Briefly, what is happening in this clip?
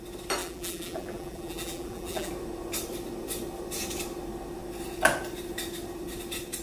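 Kitchen prep sounds: scattered clinks and taps of dishes and utensils, and a knife working broccoli stalks on a wooden cutting board.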